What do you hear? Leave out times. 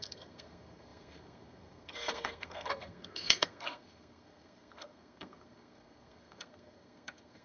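Circuit board and hand tools handled on a metal workbench: scattered light clicks, taps and rattles.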